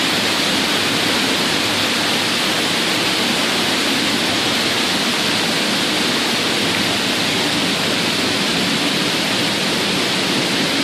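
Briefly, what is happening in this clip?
Heavy tropical rain pouring down in a steady hiss.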